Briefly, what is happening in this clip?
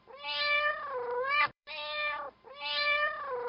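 Cat meows repeating in an even, looped pattern: a run of several short meows that rise and fall in pitch.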